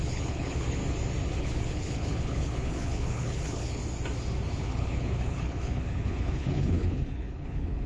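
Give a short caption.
MTR M-Train electric multiple unit heard from inside the passenger car while running: a steady rumble of wheels and running gear.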